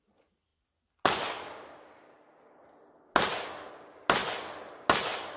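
Four handgun shots: one about a second in, then three more about a second apart near the end. Each shot is a sharp crack followed by an echo that fades over about a second.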